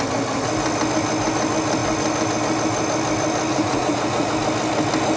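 Singer Stylist 7258 computerized sewing machine running at a steady speed, stitching a straight seam: an even motor hum with the rapid chatter of the needle. It stops at the very end.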